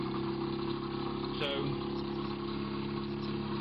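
Home-built pulse motor, a magnet rotor driven by coils switched by reed switches, running with a steady hum of several held tones.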